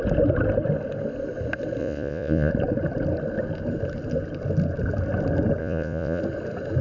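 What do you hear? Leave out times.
Muffled underwater sound from scuba divers: a steady low drone with uneven gurgling and rumbling from exhaled regulator bubbles.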